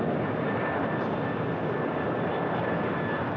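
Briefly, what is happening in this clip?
Jet airliner engines running loud and steady, a full rushing roar with a thin high whine that sinks slowly in pitch.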